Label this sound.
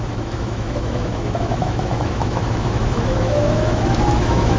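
pouring liquid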